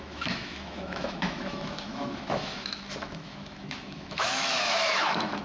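Cordless drill driving a screw into a caster's mounting plate in one burst of about a second, its motor whine rising and falling. A few sharp clicks come before it.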